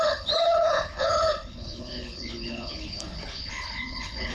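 A rooster crowing once, in three drawn-out parts over the first second and a half, with a faint steady high trill behind it.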